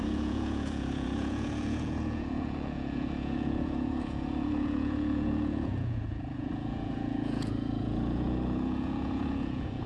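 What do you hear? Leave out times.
Aeon Crossland 300 ATV engine running under way.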